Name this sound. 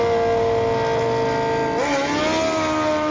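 car engine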